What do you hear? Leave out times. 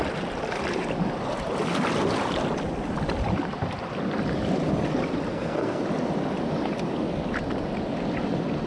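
Small waves lapping and splashing against a kayak's hull, with wind buffeting the microphone.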